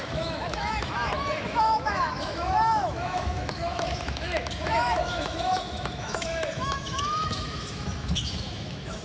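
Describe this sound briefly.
Basketball game on a hardwood gym floor: a ball dribbling, sneakers squeaking and players' voices.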